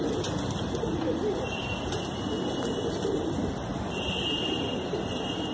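Domestic pigeons cooing, with low, wavering coos repeating and overlapping throughout.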